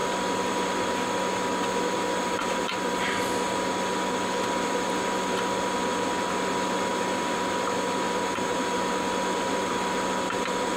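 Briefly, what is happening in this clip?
Steady fan-like whirr with a faint steady tone, broken by a few light clicks.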